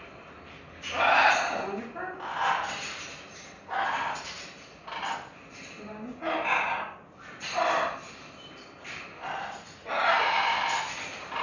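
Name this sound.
macaw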